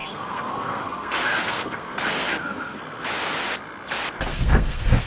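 Camera mounted on a dog's harness picking up handling noise as two dogs play-wrestle. There is quiet hiss with short breathy patches at first, then dense low thumps and rubbing from about four and a half seconds in as the dogs tussle against the camera.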